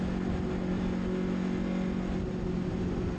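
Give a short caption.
Legends race car's Yamaha motorcycle engine running at steady throttle, heard from inside the car's cabin.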